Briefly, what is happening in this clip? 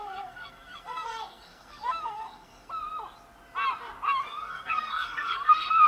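A flock of birds calling with many short repeated calls.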